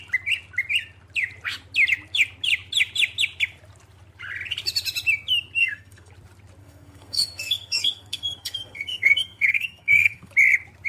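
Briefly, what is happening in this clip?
Male greater green leafbird (cucak ijo) singing loudly in phrases of rapid repeated notes, fast trills and falling notes, with short pauses between phrases.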